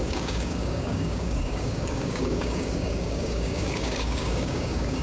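Wind buffeting the microphone over open water, with waves lapping, a steady rumbling hiss. A few light clicks come through on top.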